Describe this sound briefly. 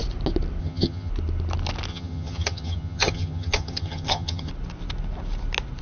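Scattered sharp clicks and crackles of hard plastic food tubs and dry kibble knocked about by a kitten nosing and pawing at them, over a steady low rumble.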